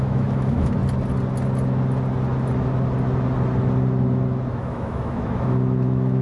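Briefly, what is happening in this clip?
Inside the cabin of a 1997 BMW E36 M3, its 3.2-litre straight-six and UUC RSC36 Corsa cat-back exhaust giving a steady cruising note over tyre and road noise. The note holds steady, with two brief dips late on. This steady-cruise sound is where exhaust drone would show.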